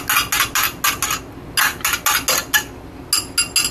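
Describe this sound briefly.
Wire whisk beating eggs in a ceramic bowl.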